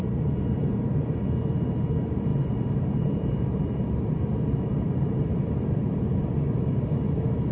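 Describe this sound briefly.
Cabin noise inside an Embraer ERJ-145 regional jet climbing out after takeoff: a steady drone of its rear-mounted Rolls-Royce AE 3007 turbofans and rushing air, with a few faint steady whining tones above it.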